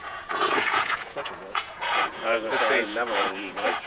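A dog growling and breathing hard while it holds a bite on a man's arm through a truck's open window, with faint voices around it.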